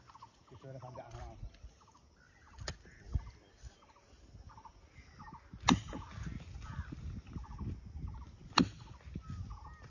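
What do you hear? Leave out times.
Heavy hammer striking steel wedges driven into a stone slab to split it.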